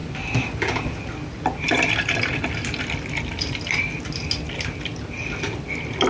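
Milk poured from a plastic jug into a Philips coffee machine's plastic milk container, a thin trickling fill with small plastic clicks and knocks from handling the jug and container.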